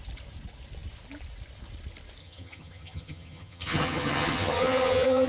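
A person in a life vest jumping off a wooden dock and splashing into lake water about three and a half seconds in, a sudden loud splash over a steady low rumble. A long held cry follows the splash, turning into laughter near the end.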